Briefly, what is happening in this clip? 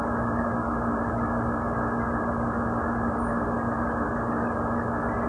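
A steady mechanical hum with a constant low drone, unchanging throughout.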